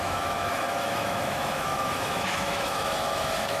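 Steady outdoor background noise with a faint hum, and a brief scuff about two and a half seconds in.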